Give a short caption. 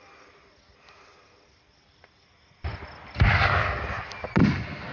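Aerial firework shells bursting.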